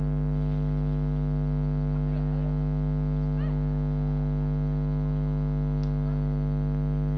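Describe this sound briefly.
Loud, steady electrical hum with many overtones that does not change, with a faint voice audible now and then underneath.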